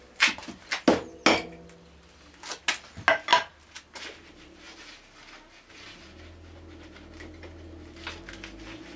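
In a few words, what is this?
hammering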